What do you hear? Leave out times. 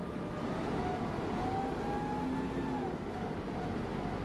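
Interior running noise of a 1994 TMC RTS transit bus under way, its Detroit Diesel Series 50 four-cylinder diesel and Allison VR-731 automatic drivetrain giving a steady drone with a whine that slides down and back up in pitch.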